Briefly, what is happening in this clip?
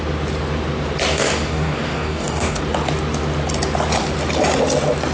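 Cellophane shrink wrap being torn and peeled off a cardboard trading-card blaster box, irregular crinkles and clicks.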